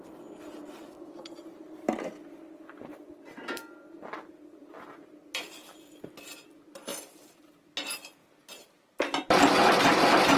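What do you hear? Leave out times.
A fading hum with scattered light clicks.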